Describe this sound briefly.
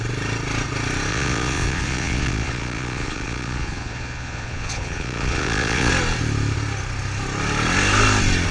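Honda Recon 250 ATV's single-cylinder four-stroke engine running under way, its pitch rising and falling as the throttle is opened and eased. A few sharp knocks and some clatter come from the machine bouncing over rough ground.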